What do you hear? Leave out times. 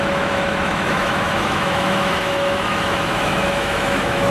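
Heavy rescue fire truck's diesel engine idling and running steadily, with a steady high-pitched tone held throughout.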